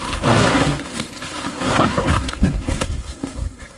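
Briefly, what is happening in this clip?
Irregular rustling and crackling of something being handled.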